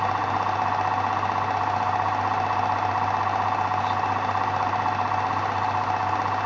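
Film projector running: a steady, unchanging mechanical clatter with a low hum beneath.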